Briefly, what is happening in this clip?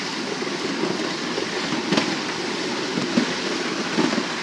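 Miniature passenger railway cars running along raised track: a steady rumble of wheels on rail, with occasional clicks and knocks.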